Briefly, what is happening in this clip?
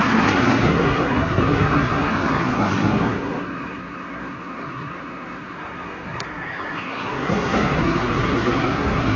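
Two vehicles passing one after the other on a nearby road, their tyre and engine noise swelling and fading away.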